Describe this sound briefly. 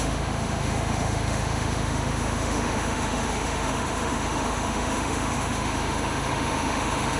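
Ducar SM310 portable band sawmill running steadily, its engine and band blade working through a board.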